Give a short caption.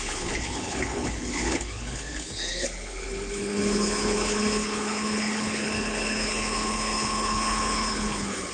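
Electric centrifugal juicer grinding beetroot pressed down its feed chute, the motor labouring with a rough, noisy grinding and a few knocks.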